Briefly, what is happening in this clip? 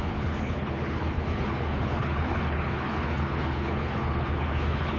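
EMD SD80ACe diesel-electric locomotive's 20-cylinder two-stroke engine working hard as a rear helper, pushing a loaded iron-ore train up a steep grade, over the steady rumble of the ore wagons rolling.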